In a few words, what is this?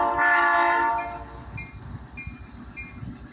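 locomotive horn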